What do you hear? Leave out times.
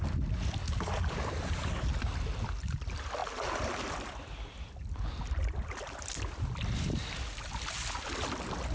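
Water splashing and dripping as a floating fishing net is hauled up into a small rowboat, with wind rumbling on the microphone.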